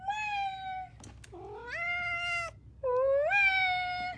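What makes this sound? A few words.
cat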